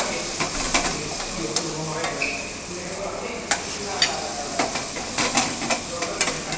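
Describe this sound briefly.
Cream sauce simmering and sizzling in a steel frying pan over a gas flame, stirred with a metal fork that scrapes and clicks against the pan.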